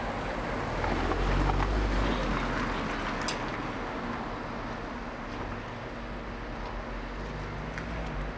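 Street traffic noise, with a passing vehicle's low rumble swelling about one and a half seconds in and slowly fading.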